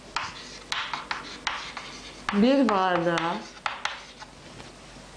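Chalk writing on a chalkboard: quick taps and scratches of chalk strokes, several a second. About halfway through, a voice draws out a word, and fainter strokes follow.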